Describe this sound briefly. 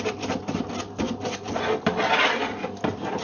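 Brush scrubbing the threaded steel main screw of a Record No. 25 bench vise in a parts washer, in quick back-and-forth strokes over a steady hum from the washer's pump feeding solvent through the brush.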